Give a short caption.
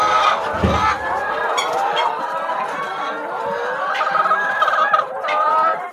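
A large flock of brown hens clucking and calling over one another in a constant din.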